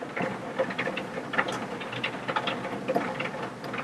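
Near-quiet room noise with faint, irregular small clicks.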